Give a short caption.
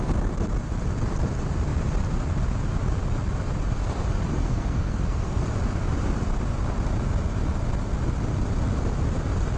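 Honda CBR500R parallel-twin motorcycle ridden at speed on a winding road: a steady, deep rush of wind over the microphone with the engine's drone underneath, unbroken throughout.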